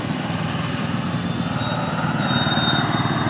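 Outdoor background noise dominated by a distant motor vehicle running, a low steady rumble that swells a little through the middle. A faint, thin, high steady whistle lasts about a second and a half near the middle.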